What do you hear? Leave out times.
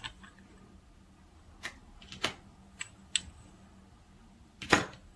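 Small metal thumbscrews being handled and set down on a table: a few faint, scattered clicks and taps.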